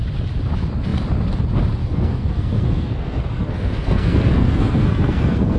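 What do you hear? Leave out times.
Wind buffeting the microphone of a moving skier's camera, over the hiss and scrape of skis on packed snow.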